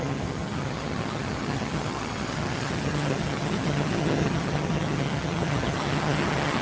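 Ocean surf washing up a pebble beach, a steady rush, with wind buffeting the microphone.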